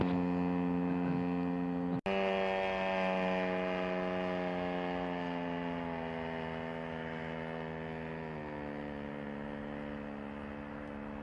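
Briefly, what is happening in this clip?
Engine of a large-scale Pitts S1 model biplane in flight.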